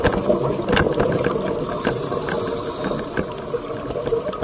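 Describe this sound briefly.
A scuba diver breathing underwater.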